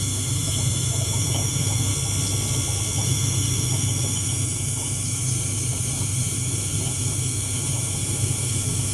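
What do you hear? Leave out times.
Small liquid-circulation pump running steadily, its water churning and bubbling in a plastic bucket, with a low hum and several steady high-pitched tones.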